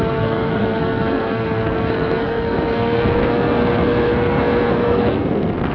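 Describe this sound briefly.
Steady whine of a small electric plane's Turnigy brushless motor and propeller, one even tone with a stack of overtones under a hiss. It is picked up over the plane's analog 5.8 GHz video link.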